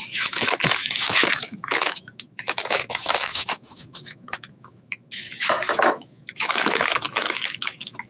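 Jelly-bear candy packet crinkling and tearing in irregular bouts as it is pulled and squeezed by hand, a wrapper that is hard to get open.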